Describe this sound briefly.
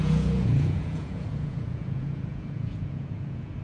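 A motor vehicle passing by.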